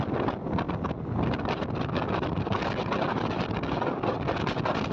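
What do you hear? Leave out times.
Passenger train running, heard from on board: a steady rumble and clatter of wheels on the rails, with wind buffeting the microphone.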